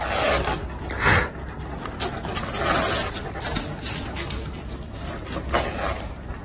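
Two young Kangal dogs playing with a crumpled white scrap on gravel: crackly rustling as it is chewed and tugged, with paws scuffing the gravel. A louder short scuffle comes about one and a half seconds in.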